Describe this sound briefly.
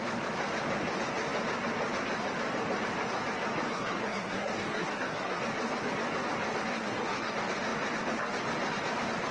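LNER A3 Pacific steam locomotive 60103 Flying Scotsman running along the line, heard from its own footplate: a steady, unbroken din of the engine working and the wheels on the rails.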